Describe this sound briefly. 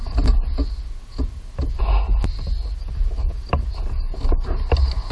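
Hands and tools working in a car's engine bay: irregular clicks, knocks and scrapes of parts being handled, over a low rumble.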